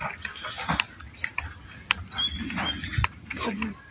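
Footsteps and small clicks on a grassy path, with a few short, high whistled bird calls about two and a half seconds in.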